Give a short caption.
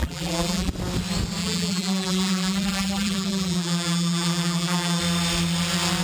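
Quadcopter's electric motors and propellers whining, heard from the onboard camera.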